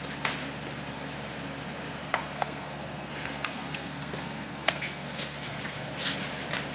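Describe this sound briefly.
Scattered metal clinks and knocks as the lower half of a split-frame clamshell pipe machine is handled and fitted onto a pipe.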